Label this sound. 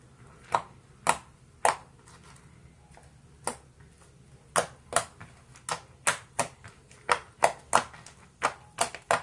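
slime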